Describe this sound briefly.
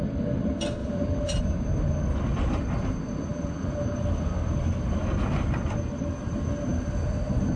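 A tram running on curved street track close by: rumbling wheels and running gear, sharp clicks of the wheels over rail joints, and a thin steady squeal of the wheels on the curve.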